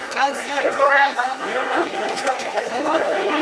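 Crowd of schoolchildren chattering, many voices talking over one another.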